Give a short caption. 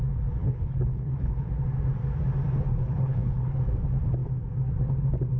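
Steady wind rush and low road rumble from a racing bicycle moving at speed, heavy on the microphone.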